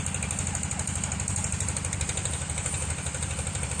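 Stationary engine driving a pump, running steadily at a fast, even chug.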